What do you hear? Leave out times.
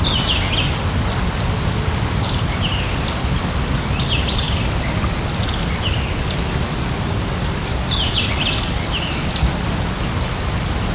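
Steady high-pitched drone of an insect chorus.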